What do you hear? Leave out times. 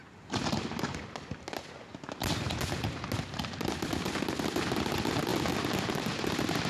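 Aerial fireworks going off.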